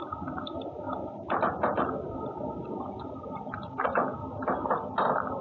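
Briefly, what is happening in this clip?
Sharp taps and clicks from a cat right at the camera's microphone.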